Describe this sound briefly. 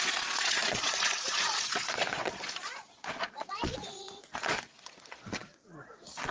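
Water poured in several long goes from a plastic jerrycan, splashing onto stones and dirt, with a shovel scraping and knocking against stones as the wet soil is worked into mud.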